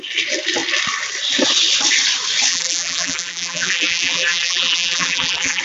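Paneer, capsicum and onion masala sizzling faintly in a kadai as a spatula stirs it, with light scrapes and clicks of the spatula against the pan. The gravy has cooked down almost dry, so it fries with a hiss rather than bubbling.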